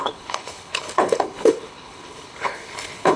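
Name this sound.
plastic bag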